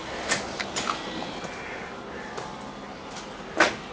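A few short, light knocks and clicks of debris and objects being disturbed in a small cluttered room, the loudest just before the end.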